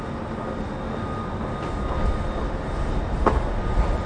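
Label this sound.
train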